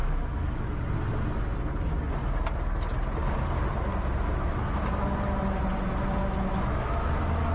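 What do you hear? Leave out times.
Universal U650 tractor's diesel engine running steadily, its note sinking briefly a couple of times.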